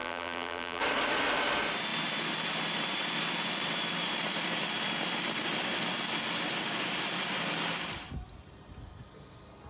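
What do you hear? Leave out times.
Eibenstock electric diamond core drill motor running steadily with a constant hum, wet-drilling concrete with water fed to the bit.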